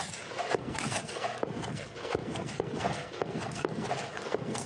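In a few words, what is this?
gunshot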